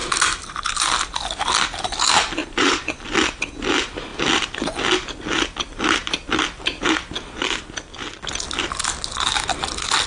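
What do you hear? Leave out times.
Close-up crunchy chewing of a crisp baked cheese cracker set with kaki no tane rice crackers.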